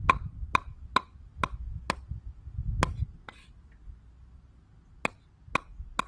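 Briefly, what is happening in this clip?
Cleaver chopping chicken feet on a round wooden cutting board.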